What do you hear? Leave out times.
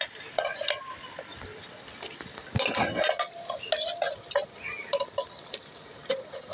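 Metal ladle clinking and scraping against an aluminium pot as chicken pieces are spooned into a clay kadhai, with the meat sizzling as it lands in the hot oil and onions. A run of short sharp clinks.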